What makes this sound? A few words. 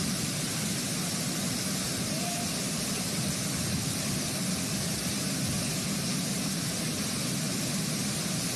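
floodwater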